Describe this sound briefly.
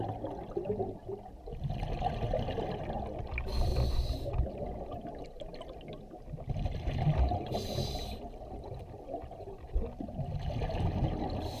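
Scuba regulator breathing heard underwater.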